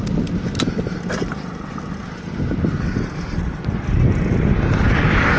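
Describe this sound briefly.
Road noise on an open highway: a steady rumble of wind buffeting the microphone.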